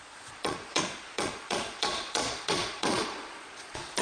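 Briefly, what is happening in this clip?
Hammer driving nails into wooden boards.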